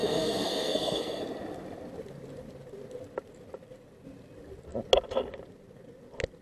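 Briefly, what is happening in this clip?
Boat engine and propeller heard underwater.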